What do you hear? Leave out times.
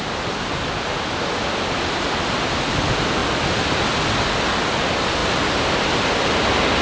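Ocean surf: a steady wash of breaking waves and foam with no distinct single crashes.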